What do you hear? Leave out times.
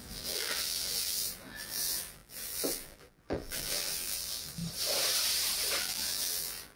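Straw hand broom sweeping a laminate floor: short brushing swishes repeated in an uneven rhythm.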